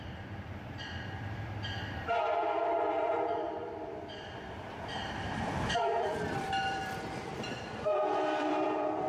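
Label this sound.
passenger train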